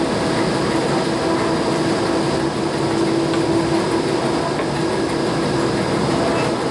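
Historic electric train running steadily, heard from the driver's cab: an even rumble of running noise with a constant hum underneath.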